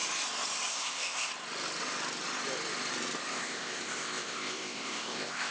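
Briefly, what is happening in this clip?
Vacuum cleaner running steadily as its nozzle is worked over the piston tops in an engine block's cylinder bores, sucking up carbon and dirt.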